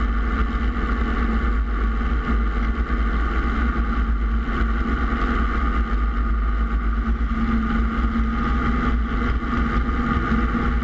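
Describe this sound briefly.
Robinson R22 helicopter's piston engine and rotors running steadily, heard from a camera mounted on the outside of the aircraft.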